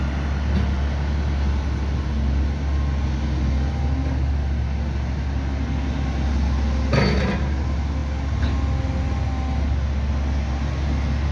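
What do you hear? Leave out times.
Construction-site machinery with excavators at work: a steady low diesel rumble.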